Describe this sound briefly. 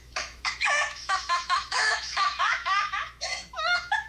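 Hearty laughter in loud, choppy bursts, someone laughing so hard they are short of breath.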